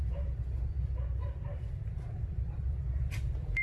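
A steady low rumble, with a single sharp click a little over three seconds in and a brief high beep just before the end.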